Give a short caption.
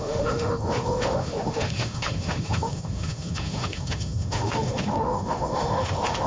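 Hens clucking softly, short pitched calls scattered through the flock.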